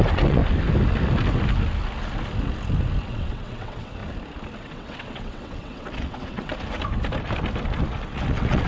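Wind buffeting the microphone while riding a rough trail, a dense low rumble with scattered rattles and knocks from the ground and the bike. The knocks grow more frequent near the end.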